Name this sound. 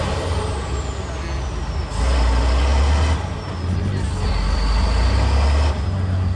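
truck engine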